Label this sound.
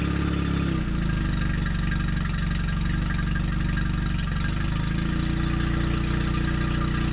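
outboard motor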